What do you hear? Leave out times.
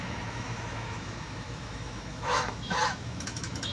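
White domestic goose at a shallow puddle of tap water, making a few short, soft sounds.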